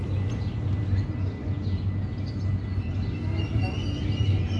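Birds chirping over a steady low hum. In the last second or so a thin high-pitched squeal sets in and grows: the rails singing and the wheels squealing as a GTW-E electric train approaches the crossing.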